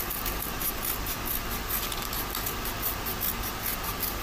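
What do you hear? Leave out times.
Scissors cutting small ovals out of folded paper: faint, irregular snips with small clicks of the blades.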